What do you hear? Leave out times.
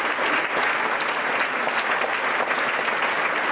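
Theatre audience applauding at a curtain call: a dense, even clapping that holds steady without letting up.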